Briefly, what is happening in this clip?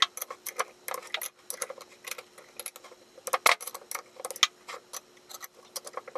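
Torque wrench ratcheting and clicking on motorcycle rear sprocket bolts as each bolt is checked at the set torque.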